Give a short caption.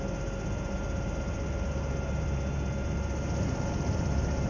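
Steady drone of a Zeppelin NT airship's engines and propellers heard in the passenger cabin, with a constant rush of air. The sound shifts slightly in tone a few times.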